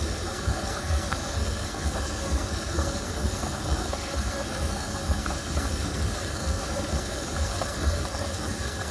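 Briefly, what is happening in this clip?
Pot of chicken and vegetable soup boiling hard on a stovetop: a steady bubbling with a low rumble underneath.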